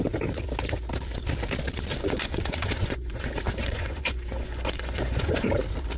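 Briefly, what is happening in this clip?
A cardboard shipping box being opened by hand: packing tape slit and pulled, stiff cardboard flaps scraping, crackling and knocking in many irregular clicks, with keys on a lanyard jingling.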